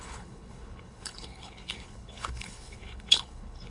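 Pages of a paperback book being handled up close: soft paper crackles and a few sharp clicks, the loudest about three and a quarter seconds in.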